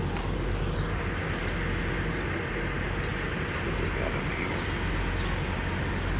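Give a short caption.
Steady outdoor background noise, a low rumble with a hiss above it and a few faint ticks.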